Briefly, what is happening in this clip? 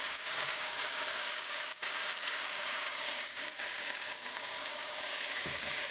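Rack of lamb and wild garlic sizzling steadily in a hot enamelled cast-iron casserole, with scattered crackling spits.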